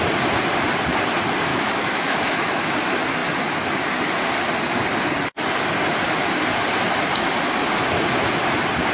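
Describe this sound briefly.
Small sea waves washing onto a pebble-and-rock shore, giving a steady, somewhat rough rush of surf.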